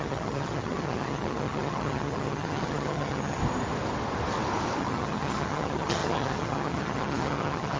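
Street traffic: a steady wash of cars passing, with a few sharp clicks, the loudest about five and a half seconds in.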